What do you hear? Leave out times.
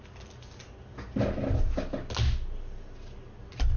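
Sports trading cards and packs being handled on a table: soft rustling and scattered clicks.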